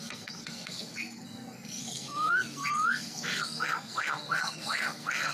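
Myna calling: a quick series of about six sharp clicks, then two short rising whistles, then a run of about seven repeated harsher notes, roughly three a second.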